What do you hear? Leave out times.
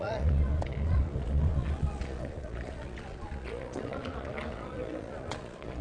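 Background chatter of players and spectators across an outdoor petanque ground.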